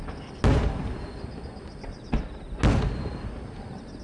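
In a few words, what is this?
fireworks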